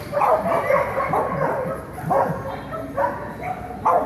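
A dog barking repeatedly, a string of short, loud barks at uneven intervals.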